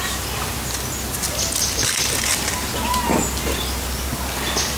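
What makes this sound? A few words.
birds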